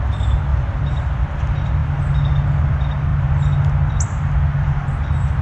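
A steady low rumble with a humming undertone, the loudest sound. Over it, faint high bird chirps come now and then, with a brief higher note about three and a half seconds in.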